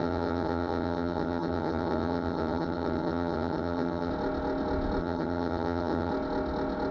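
Steady whirring machine hum with several fixed tones, unchanging in level.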